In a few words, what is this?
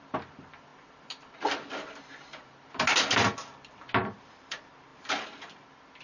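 cat pawing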